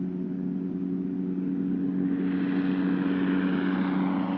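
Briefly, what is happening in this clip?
NASA's Ikhana drone, a Predator B with a turboprop engine driving a pusher propeller, taking off and climbing away. It opens with loud, rushing engine noise broken by three brief dropouts.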